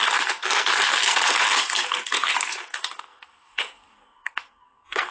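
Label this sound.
crushed almonds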